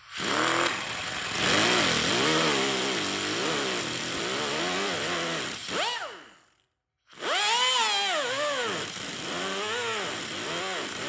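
Electric angle grinder cutting into the rusty sheet steel of a car body's hinge pillar, its whine dipping and rising as the disc bites into the metal. It runs for about six seconds, stops briefly, then starts up and cuts again.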